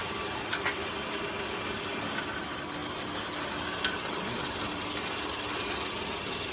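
Pipe straightening machine running steadily as a hollow metal pipe is drawn through its rows of rollers, with a steady hum and a few short clicks.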